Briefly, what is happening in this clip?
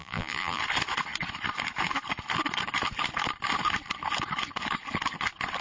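Constant rattling and knocking of a GoPro Hero2 in its waterproof housing, jostled on a running dog.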